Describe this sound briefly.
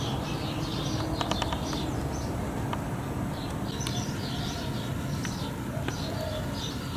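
Small birds chirping continuously in quick, short calls, over a low steady outdoor rumble.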